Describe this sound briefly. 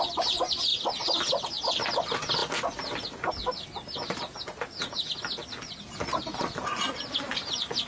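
Chickens cheeping.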